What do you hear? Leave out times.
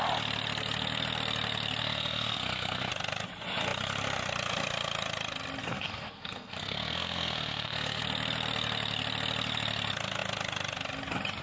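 Tractor engine running steadily, broken by brief gaps at shot changes.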